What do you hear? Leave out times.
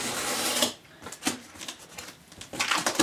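A utility knife slitting packing tape along a large cardboard box: scattered clicks and scrapes.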